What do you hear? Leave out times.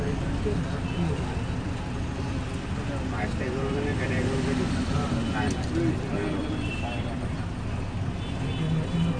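Busy street traffic at close range: vehicle engines running in slow, congested traffic, with a steady low hum and people's voices mixed in.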